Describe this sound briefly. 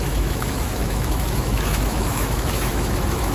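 Steady outdoor hiss with wind rumbling on the microphone.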